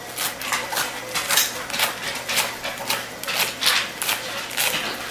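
Chef's knife chopping fresh cilantro on a wooden cutting board: a quick, uneven run of blade knocks on the wood, about two to three a second.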